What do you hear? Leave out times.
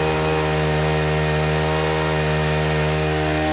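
Small Makita petrol engine running steadily at high speed, driving a water pump under load during a pressure test.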